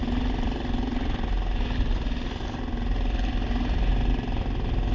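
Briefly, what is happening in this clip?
Small gasoline outboard motor running at a steady speed, driving a kayak through choppy water. Wind buffets the microphone.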